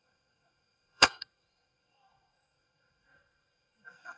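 A single sharp shot about a second in from a silenced Tokyo Marui VSR-10 G-Spec bolt-action spring airsoft sniper rifle. A voice calls out near the end.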